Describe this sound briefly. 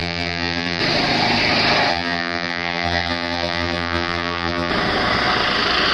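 Rescue helicopter flying overhead: a steady rotor-and-turbine drone.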